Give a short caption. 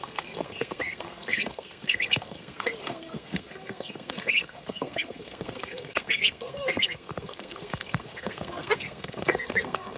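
A flock of farmyard fowl calling, with many short calls overlapping.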